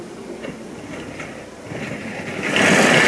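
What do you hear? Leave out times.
Model railway train running on its track.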